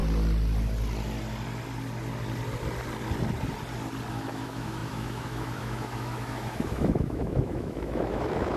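Fasco motor of a 1950s Fresh'nd Air 20-inch air circulator running with a steady hum. About six and a half seconds in, the fan's airflow starts buffeting the microphone in gusts.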